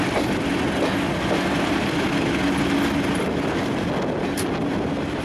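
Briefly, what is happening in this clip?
Class 37 diesel locomotive's English Electric V12 engine working steadily under power, heard close up from an open carriage window over the running noise of the train on the track.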